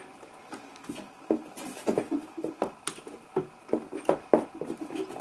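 Irregular light metallic clicks and knocks as the metal case of a 1930s Burroughs Class 8 adding machine is worked loose and lifted off its mechanism.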